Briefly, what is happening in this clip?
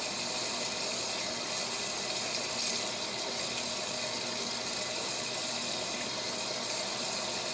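Whirlpool Duet front-load washer running a wash cycle, with a steady sound of water moving in the drum.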